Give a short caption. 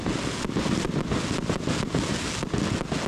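Aerial firework shells bursting and crackling in a dense barrage: a rapid, unbroken run of bangs and crackles with no pauses.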